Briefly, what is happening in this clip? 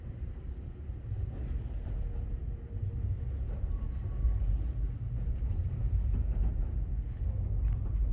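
Riding on a bicycle: a steady low rumble of wind buffeting the bike-mounted camera's microphone.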